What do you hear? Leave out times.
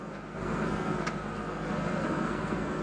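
JCB 3DX backhoe loader's diesel engine running continuously while the backhoe digs, rising and falling with the hydraulic load, with a steady high whine over it. A few short knocks come from the bucket and arm working the soil.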